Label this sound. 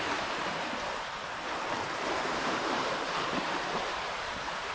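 lake waves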